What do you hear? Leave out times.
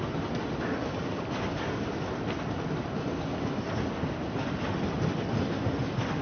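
Freight train of bogie tank wagons rolling steadily past, the wheels clicking over rail joints.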